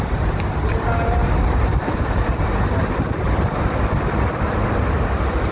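Wind rumbling on a phone microphone over steady vehicle noise, with no clear single event.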